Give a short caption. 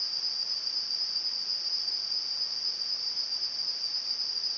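Night insects in a steady, high-pitched chorus that flutters slightly in level.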